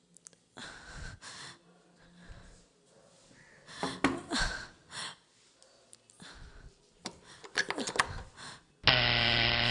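Scattered soft knocks, rustles and footsteps, then near the end a steady buzzing tone lasting about a second, cutting off sharply, as a wooden door's handle is turned to open it.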